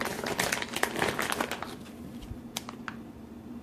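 Clear plastic packaging crinkling in quick, irregular crackles as a wax melt is handled and pulled out of its bag. The crackling is densest in the first two seconds, then thins to a few scattered clicks.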